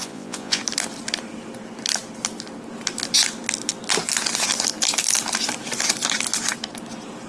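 Foil wrapper of a trading card pack crinkling and tearing as it is pulled open by hand, in short irregular bursts with brief quieter pauses between them.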